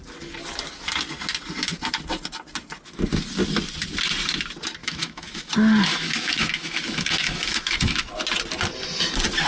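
Backing paper being peeled off self-adhesive decorative foil: a dense run of small crisp crackles and rustles as the liner separates from the adhesive, exposing a strip of the sticky side.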